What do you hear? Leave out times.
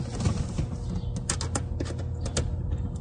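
A small hand screwdriver tightens screws into the plastic pressure-switch housing of a Shurflo 4048 water pump, giving quiet, scattered clicks and taps.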